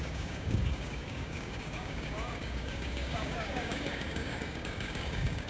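Steady low rumble of an idling engine under street noise, with faint voices in the background and a single thump about half a second in.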